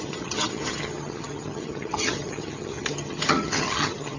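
Metal spatula stirring and scraping through chicken and skin crackers in a stainless steel wok, in several separate strokes, over a faint sizzle of the oily, reduced sauce.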